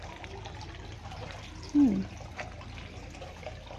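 Steady trickle of running water into a small fish pond, with faint drips.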